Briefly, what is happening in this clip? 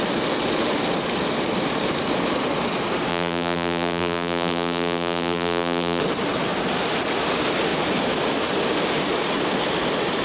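Heavy thunderstorm downpour: steady rain pouring onto pavement, an even rushing noise that keeps up without letting off.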